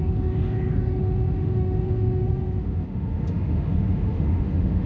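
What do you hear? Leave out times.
Airliner cabin noise during descent and landing.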